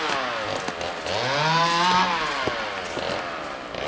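Hedge trimmer motor whirring up to speed and winding down again in repeated bursts as it is switched on and off while cutting a hedge.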